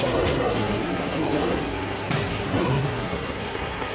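Steady hum of running machinery, with one sharp click a little over halfway through.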